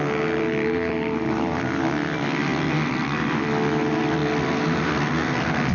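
Several motocross bikes' engines revving hard and overlapping as the riders take a jump, their pitch rising and falling.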